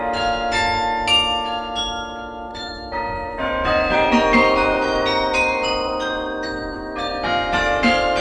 The Gembloux carillon, played by Gilles Lerouge, a carillon player coming from France (Saint-Amand-Les-Eaux). Recorded inside the belfry by Emmanuel Delsaute.